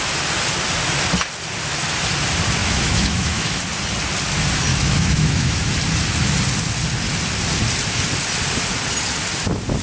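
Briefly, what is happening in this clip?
Heavy rain pouring down in a thunderstorm, a steady hiss.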